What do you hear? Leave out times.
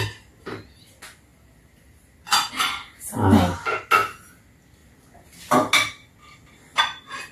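Plates and a frying pan clinking and clattering as they are handled and set down.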